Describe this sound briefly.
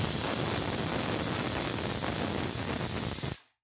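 Hawkins pressure cooker whistling on a high gas flame: steam blasts out from under the weight valve in long, loud hissing jets. Several whistles follow one after another, broken by sudden cuts. This is the cooker at full pressure, counting whistles while the dal cooks.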